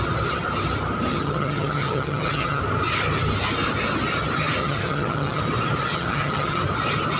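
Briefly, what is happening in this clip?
Chalk scratching on a blackboard in quick, repeated short strokes as a drawing is shaded in. A faint steady tone runs underneath.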